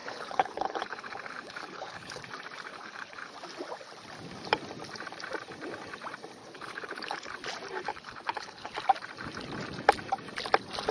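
Lake water sloshing and splashing around an elephant swimming across the lake, with a few sharp clicks, most of them near the end.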